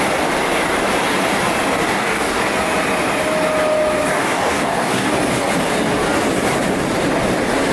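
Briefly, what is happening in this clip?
Osaka Metro 30000 series subway train running through a tunnel, heard from inside the car: a steady rumble of wheels on rail.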